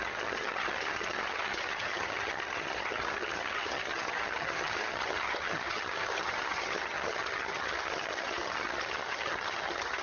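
Audience applauding steadily, a dense, even clapping, with a few dull low thumps about three to five seconds in.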